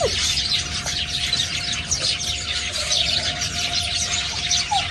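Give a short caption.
A flock of sparrows chirping continuously, with many short high chirps overlapping.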